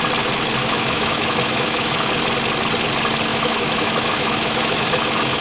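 Toyota 2AZ-FE 2.4-litre four-cylinder engine running steadily, with a constant hiss over it.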